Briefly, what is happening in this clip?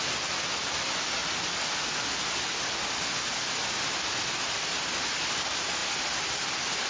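Stormwater cascading down a tiled subway-station wall and splashing onto the platform floor: a steady rushing splash that grows steadily louder as the cascade is approached.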